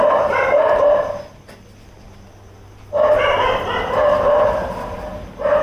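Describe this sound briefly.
Dog barking and whining in repeated bursts.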